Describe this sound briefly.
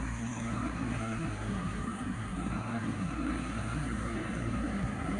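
AirCar eVTOL prototype's eight electric motors and propellers running steadily as it hovers: a hum of several pitches under a rush of air.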